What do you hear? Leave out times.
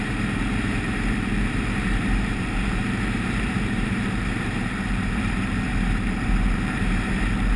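Triumph Daytona 675R's three-cylinder engine running at steady cruising speed under heavy wind rush.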